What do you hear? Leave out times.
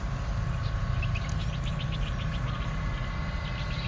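Small birds chirping and insects calling in rapid pulsed trills, over a low steady rumble.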